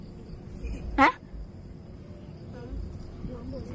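Insects chirring steadily in the background, with a short spoken 'Hah?' about a second in and faint voices toward the end.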